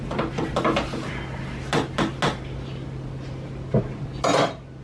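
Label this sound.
kitchenware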